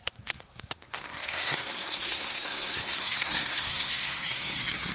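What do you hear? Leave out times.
A few light knocks.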